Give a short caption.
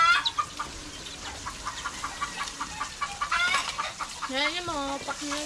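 Chickens clucking over and over in quick short notes.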